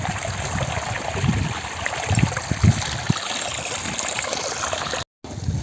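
Spring water running and trickling over stones and mud in a steady shallow rush, with a few dull low thumps. The sound drops out for a moment near the end.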